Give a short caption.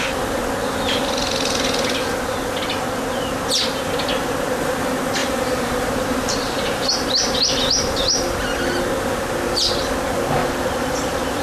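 Bees foraging on a flowering tree, their buzzing making a steady low hum. A few short high chirps sound over it.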